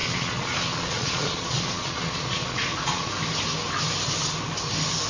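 Kitchen tap running steadily into a sink, with hands being rinsed under the stream.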